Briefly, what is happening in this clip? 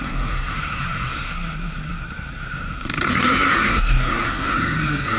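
2005 Honda CRF450R's single-cylinder four-stroke engine being ridden hard, revving up and dropping back.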